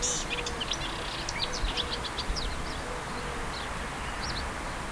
birds went crazy this morning, some of them Ive never heard before.
Poznan, Poland